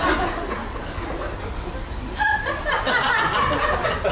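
Audience laughing, dying down and then picking up again about two seconds in.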